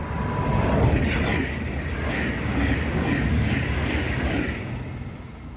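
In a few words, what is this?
train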